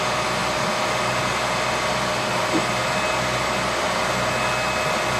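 Steady engine hum: a low drone with a couple of steady whining tones over it, unchanging throughout.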